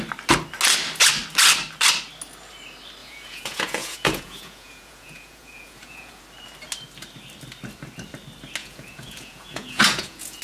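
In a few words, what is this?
cordless driver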